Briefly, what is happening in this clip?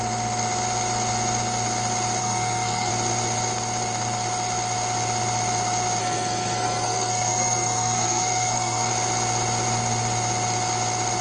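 Multirotor drone's electric motors and propellers whining steadily, with a strong low hum under a high-pitched whine.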